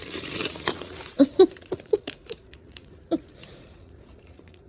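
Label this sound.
plastic bag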